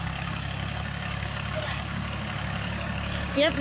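Diesel engine of an L36 tractor running steadily under load as it pulls a three-disc plough through sugarcane stubble. A woman's voice starts near the end.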